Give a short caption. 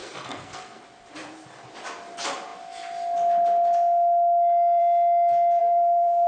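Microphone feedback in the sound system.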